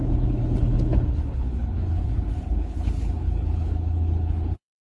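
Engine and road rumble inside a moving vehicle's cab, with a steady low engine hum whose note drops about a second in. The sound cuts off abruptly near the end.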